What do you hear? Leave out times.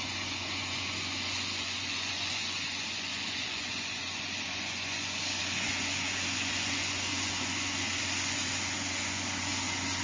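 Horizontal centrifugal plastic dryer running steadily while drying crushed, washed PET bottle flakes: a constant low hum under an even hiss.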